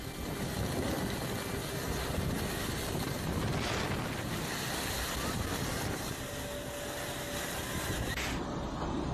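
Strong storm wind buffeting the microphone, with a steady rushing noise and a couple of louder gusts.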